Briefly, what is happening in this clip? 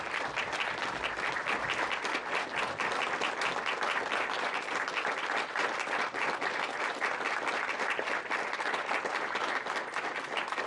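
Audience applauding: steady, continuous clapping from many hands.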